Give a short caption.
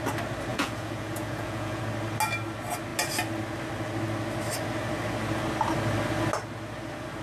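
A white plastic rice paddle knocking and scraping against an aluminium rice pot and a metal bowl as cooked rice is scooped out.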